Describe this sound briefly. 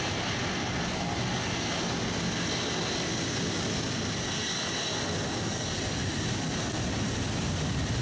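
Boeing 747-200 freighter's four Rolls-Royce turbofans at takeoff power during the takeoff roll: a loud, steady jet roar.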